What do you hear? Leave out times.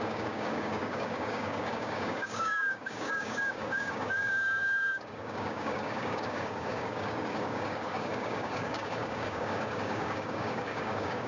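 Miniature steam locomotive running along the track with a steady running noise.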